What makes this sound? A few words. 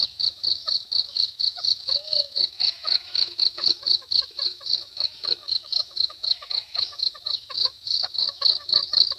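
insect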